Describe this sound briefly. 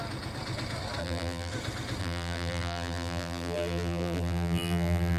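Outdoor ambience: indistinct voices in the background over a steady low rumble, with a few brief high-pitched tones.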